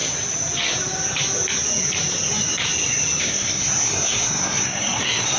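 Steady high-pitched drone of insects, with footsteps on a tiled floor every half-second or so.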